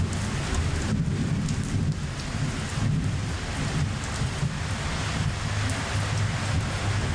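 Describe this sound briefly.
Summer rain falling steadily, with fine drop ticks over a continuous low rumble of the storm.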